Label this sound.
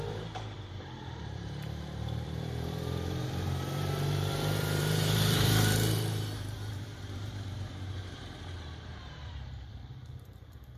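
motorcycle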